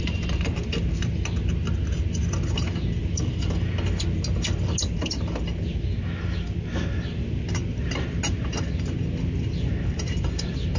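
Light metallic clicks and clinks as bolts and a cut-down metal brake dust shield are handled and fitted by hand onto a car's front spindle. The clicks come in scattered clusters, loudest around the middle and near the end, over a steady low hum.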